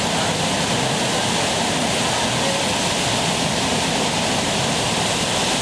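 Loud, steady rush of whitewater from the Eisbach river's standing surf wave, the fast current churning over the step in the channel.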